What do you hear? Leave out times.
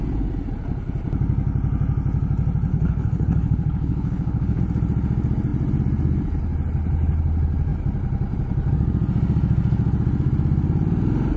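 Ducati Multistrada's V-twin engine running at low speed.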